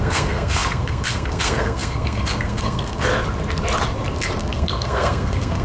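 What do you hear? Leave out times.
Small dog eating food off the pages of an open paper comic book: quiet, irregular chewing with many small clicks and crunches.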